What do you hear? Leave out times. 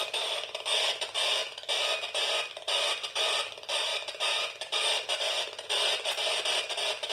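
Homemade spirit box, a hacked FM radio that scans continuously, giving out a steady hiss of radio static.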